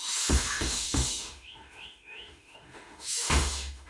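Bare-handed martial-arts shadowboxing: a few dull thuds of footwork on a foam floor mat, with stretches of hissing. A bird chirps three times about halfway through.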